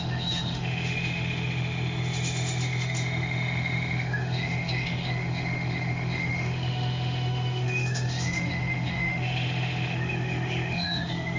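Caged canaries and European goldfinches singing: long rapid trills and runs of repeated chirping notes, over a steady low hum.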